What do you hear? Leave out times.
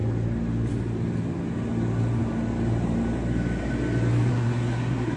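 A vehicle engine running steadily, a low even hum of constant pitch.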